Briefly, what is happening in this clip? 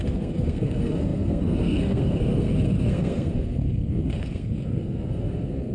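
Wind rushing over a helmet camera's microphone mixed with tyre and frame rumble from a downhill mountain bike descending a dirt trail.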